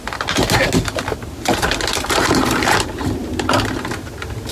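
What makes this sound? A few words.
plastic packaging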